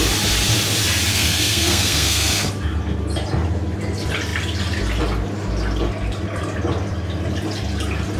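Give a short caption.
Hot water tap running hard into a stainless steel kitchen sink, splashing over a bowl of boiled beef.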